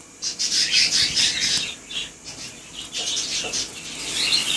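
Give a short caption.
Alexandrine parakeets mating, making a rapid, rhythmic high-pitched chatter that comes in bursts.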